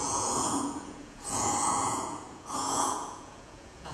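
Three long slurping sounds, each about a second long, for gulping down a bowl of soup.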